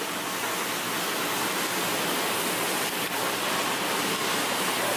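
Steady rushing hiss of background noise, even throughout, with a couple of faint ticks.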